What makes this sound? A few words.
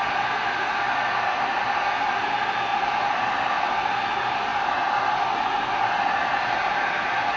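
heat gun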